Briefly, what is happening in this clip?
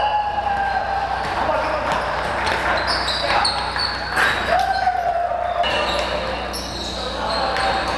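Live sound of an indoor basketball game: a basketball bouncing on the hardwood court, with scattered short calls and shouts from the players, echoing in the large hall.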